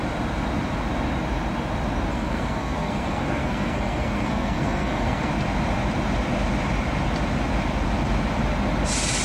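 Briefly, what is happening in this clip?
TEP70BS diesel locomotive idling with a steady low hum.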